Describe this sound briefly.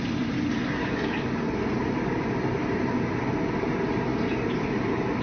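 Commercial gas wok burner running on high with a steady low roar.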